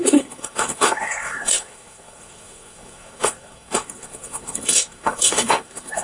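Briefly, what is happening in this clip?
Kitchen cleaver chopping garlic on a wooden cutting board: irregular knife strikes on the board.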